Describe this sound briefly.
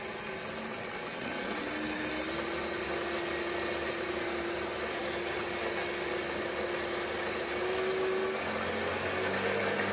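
Electric motor of a homemade RC boat running under way with a whine over water rush.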